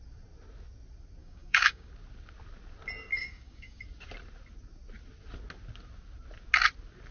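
Two short, sharp clicks about five seconds apart over quiet surroundings, with a brief faint high tone between them.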